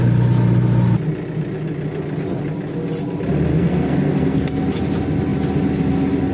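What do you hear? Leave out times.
Farm tractor engine running steadily.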